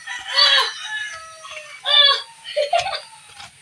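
Chickens clucking and calling, about four short separate calls.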